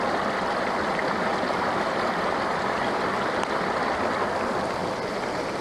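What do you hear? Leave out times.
Shallow mountain creek flowing over small rock ledges and cascades, heard from just above the water surface: a steady, unbroken rush of water.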